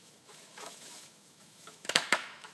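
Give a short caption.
A dead standing tree cracking at its base as it is pushed and rocked over.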